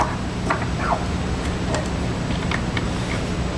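Small metal plunger parts (seal carriers with their seals) clicking and tapping as they are handled and set down on a tabletop: a quick cluster of clicks at the start, then scattered light single ticks.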